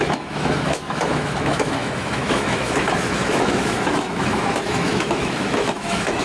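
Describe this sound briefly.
Train sounds.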